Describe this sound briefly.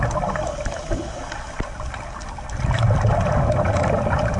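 Muffled underwater sound from a camera in its waterproof housing.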